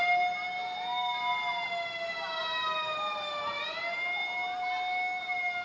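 A horn sounding one long, loud held tone whose pitch sags slowly and then jumps back up about three and a half seconds in, stopping just before the end.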